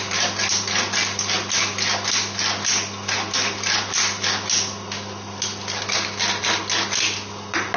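Hand-twisted pepper mill grinding peppercorns: a long run of sharp clicks, about three or four a second, that stops shortly before the end.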